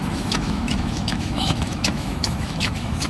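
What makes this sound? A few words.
footsteps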